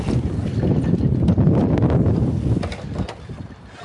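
Wind noise on the microphone and a jib flapping as it is rolled onto its roller furler. The noise dies down about three seconds in, as the sail is furled away.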